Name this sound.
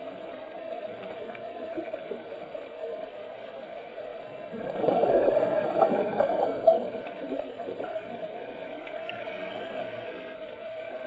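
diver bubbles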